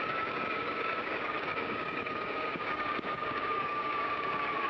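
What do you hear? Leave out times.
Riding noise from a bicycle on pavement: steady wind and road rush with a whine that holds its pitch.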